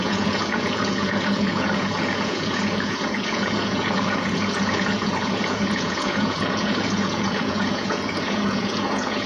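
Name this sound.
washing machine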